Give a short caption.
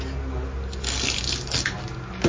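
Cardstock being handled: short dry rustles of card sliding and being pressed down, with a few light taps and clicks in between.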